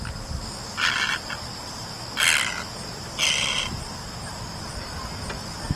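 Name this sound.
great egret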